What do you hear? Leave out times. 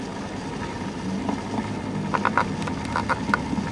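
Small electric motor of a rotating display stand humming steadily as it turns.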